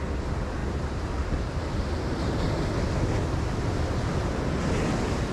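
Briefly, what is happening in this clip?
Sea surf breaking and washing over shore rocks, with wind rumbling on the microphone.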